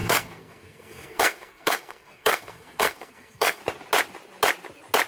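A .22 semi-automatic pistol fired nine times in steady slow fire, about two shots a second.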